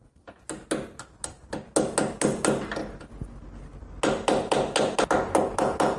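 Steering-head bearing race being hammered into the steering head of a Pulsar 200 NS frame: metal striking metal with a short ring after each blow. It starts with light, spaced taps, and from about four seconds in the strikes come faster and louder, about four a second.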